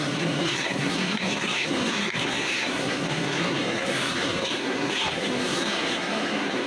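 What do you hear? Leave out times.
Fried rice cooking in a wok over a gas burner: a steady sizzling rush, with many short clanks and scrapes from a metal spatula against the wok.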